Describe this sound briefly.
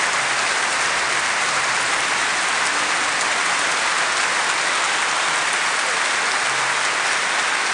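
A large concert audience applauding.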